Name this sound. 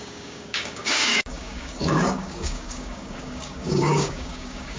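dog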